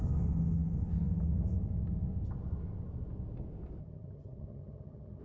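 Deep, low rumble in a horror trailer's soundtrack, starting abruptly with a hit and slowly fading away.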